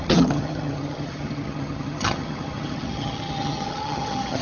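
Power window of a 2010 Mazda MX-5 being raised: a thump as it starts, then a thin motor whine that sags in pitch and ends in a thump as the glass seats at the top, over a steady low hum.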